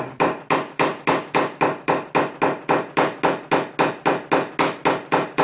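A small hammer rapidly tapping a knockdown punch against a car's sheet-metal trunk lid, a steady run of sharp metallic knocks at about three and a half a second. This is paintless dent repair tapping down high spots in hail-damaged panel metal.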